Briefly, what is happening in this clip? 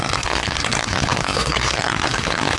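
Rain pattering, a dense, even crackle of drops.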